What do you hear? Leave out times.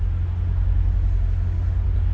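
Detroit Diesel marine engines of a large Hatteras motor yacht idling at the dock: a steady low rumble with a fine, even pulse.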